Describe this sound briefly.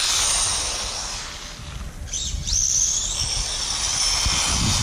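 Brushless motor of a LaTrax VR46 Rally RC car on a 2S battery, whining high as the car runs flat out along the street.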